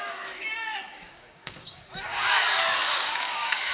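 Volleyball rally sounds: players' voices calling out, a single sharp hit of the ball about one and a half seconds in, then many voices shouting at once.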